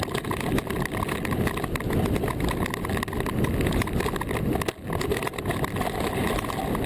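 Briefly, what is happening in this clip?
Iceboat runners rumbling steadily across smooth lake ice at speed.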